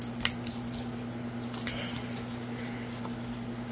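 A steady low electrical hum, with a few faint clicks in the first half-second.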